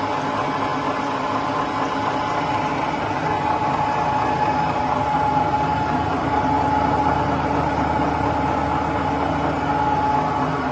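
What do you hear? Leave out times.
Colchester Student 1800 lathe running under power.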